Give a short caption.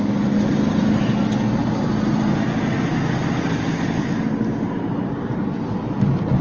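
A car driving on city streets: steady engine and road noise, with the engine's pitch drifting up and down as the car speeds up and slows.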